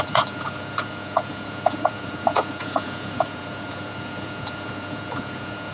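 Computer mouse button clicked several times in quick succession at the start, then fainter single clicks every half second or so.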